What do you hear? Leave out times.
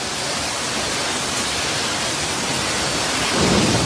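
Torrent of muddy floodwater rushing down a street in heavy rain, a steady loud rush.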